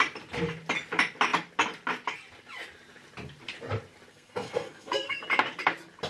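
Kitchen clatter: a quick, uneven run of knocks and clinks as pots, utensils and cupboard doors are handled, with a brief metallic ring about three quarters of the way through.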